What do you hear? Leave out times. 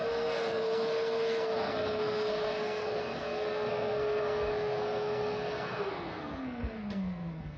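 A motor-driven machine running with a steady whine over rushing air.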